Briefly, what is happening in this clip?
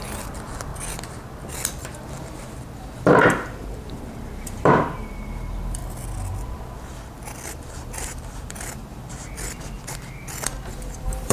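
Kitchen scissors snipping through the nonwoven filter fabric of a vacuum cleaner bag, with the material rustling as it is handled. Tools are set down on the wooden table in a few clacks.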